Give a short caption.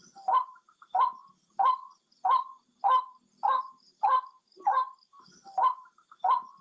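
White-breasted waterhen calling.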